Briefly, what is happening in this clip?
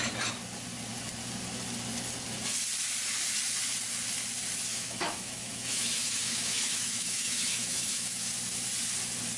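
Chopped vegetables sizzling in oil in a stainless-steel frying pan while a spatula stirs them, with scattered short scrapes and knocks of the spatula against the pan. The sizzle swells louder in stretches as the food is turned.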